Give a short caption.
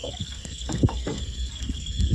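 Spinning reel being cranked as a hooked filefish is reeled up to the boat, over irregular low knocks and buffeting.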